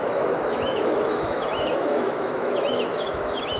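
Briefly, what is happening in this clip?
Single-engine propeller light aircraft passing overhead: a steady engine drone that swells and eases slightly.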